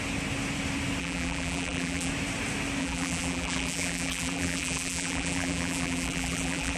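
Cabin noise of a moving NS Intercity train heard from inside the passenger coach: steady running rumble and hiss with a constant hum, and a few light ticks about four to five seconds in.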